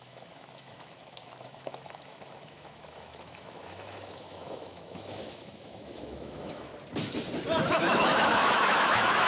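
A pickup truck drives off. About six and a half seconds in, a flat-bottomed boat slides off its bed onto a gravel drive with a sudden loud, rough scraping that continues.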